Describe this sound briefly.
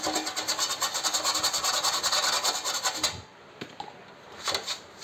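Toothbrush bristles scrubbing the burnt, blackened brazing spot on an aluminium freezer box panel.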